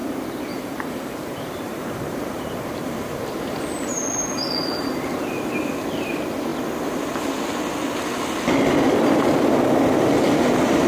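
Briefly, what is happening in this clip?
Distant steam-hauled train running over a steel rail bridge.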